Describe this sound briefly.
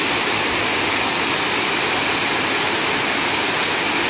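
Water rushing steadily through a dam's open spillway gate and pouring onto the rocky riverbed below.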